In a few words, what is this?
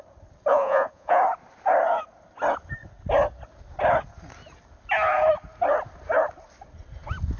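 dog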